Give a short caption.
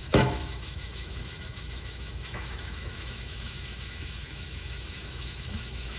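Tap water running into a stainless steel sink while a resin tumbler is wetted and scrubbed, with a few sharp knocks against the sink.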